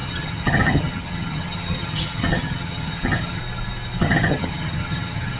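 Several faint computer mouse clicks, spaced irregularly, over near silence with a steady low hum.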